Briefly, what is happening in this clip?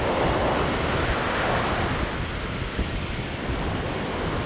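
Surf breaking and washing up the beach.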